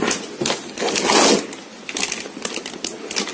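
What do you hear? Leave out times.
Thin plastic packaging bags crinkling and rustling in irregular bursts as items wrapped in them are handled and lifted out of a box.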